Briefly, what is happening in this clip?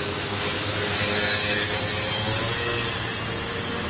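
A motor vehicle passing by.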